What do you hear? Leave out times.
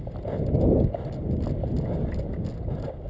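Footsteps and gear rattle of an airsoft player moving quickly over rough ground, close to the camera's microphone.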